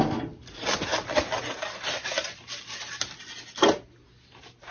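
Cardboard box and packaging rustling and scraping as a DVD case is pulled out of a gift-set box, with one sharp knock near four seconds in.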